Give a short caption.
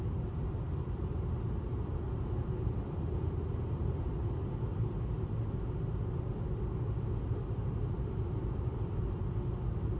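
Steady low rumble of a car driving at highway speed, road and engine noise with no change in pace.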